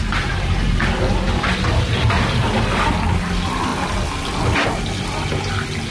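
Water running from a tap into a basin at a kitchen sink as hands wash something in it, with a few light knocks and clinks of bowls against the sink.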